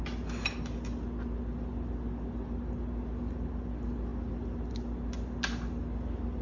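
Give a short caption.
Crisp fried-fish batter crunching in scattered bites and chews over a steady electrical hum.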